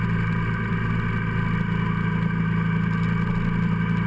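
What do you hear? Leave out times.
Engine of the vehicle carrying the camera, running steadily at cruising speed on the open road, heard from on board.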